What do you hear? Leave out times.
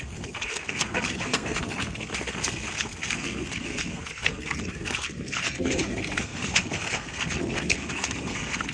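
Seawater swirling and splashing against shore rocks and around hands holding a fish in the shallows, with many small sharp splashes, and wind noise on the microphone.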